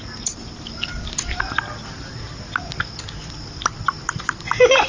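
Small puppies moving about on gritty dirt: sparse light clicks and scuffs, then near the end a short burst of high-pitched whining.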